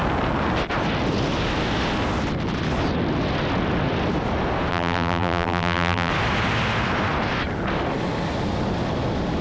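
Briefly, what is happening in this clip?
Wind rushing and buffeting over the camera microphone during a descent under an open parachute.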